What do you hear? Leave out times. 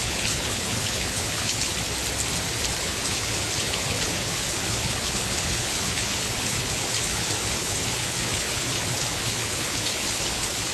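Steady heavy rain falling on trees, lawns and paved paths: an even hiss with the patter of countless drops.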